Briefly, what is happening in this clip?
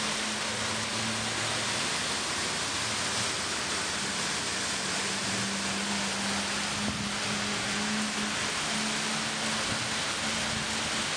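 Heavy rain pouring down in a steady, loud hiss.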